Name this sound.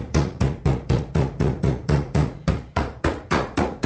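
meat mallet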